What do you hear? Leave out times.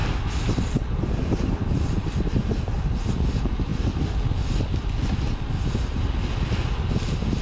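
Wind buffeting a GoPro Hero 8's microphone on a moving bicycle, a steady loud rumble that flutters without letting up.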